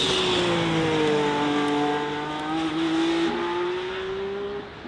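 Mercedes-AMG One's F1-derived 1.6-litre V6 engine as the car drives past: the engine note falls, then climbs again as it accelerates away, and the sound drops off near the end.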